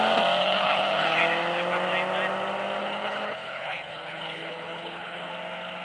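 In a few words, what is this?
race car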